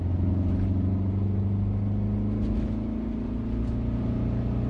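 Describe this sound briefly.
Air-cooled 1.9-litre Volkswagen Beetle flat-four with twin Weber 48 IDF carburettors, heard from inside the cabin while driving.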